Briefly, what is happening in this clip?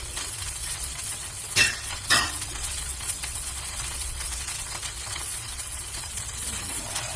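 Wheat dosa batter frying in oil on a hot griddle, a steady high sizzle.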